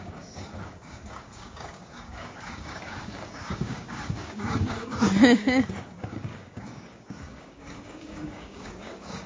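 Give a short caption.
Hoofbeats of a thoroughbred horse cantering on the dirt footing of an indoor arena, a steady run of hoof strikes that grows louder and softer as the horse passes.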